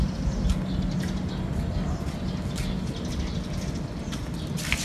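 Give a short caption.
Footsteps on a paved street: a run of light, fairly regular taps over a low rumble.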